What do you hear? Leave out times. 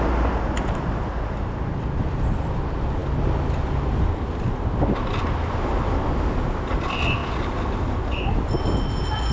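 Wind rumble on the microphone and road noise from a moving bicycle, with passing traffic and a few brief knocks.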